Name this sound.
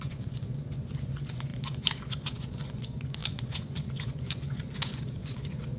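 slime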